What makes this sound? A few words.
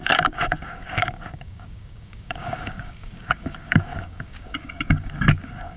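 rifle shot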